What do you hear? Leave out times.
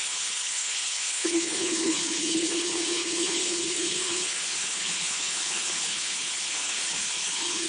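Steady, loud hiss of rushing air while coolant is drawn out of the Jeep's radiator through a clear suction tube.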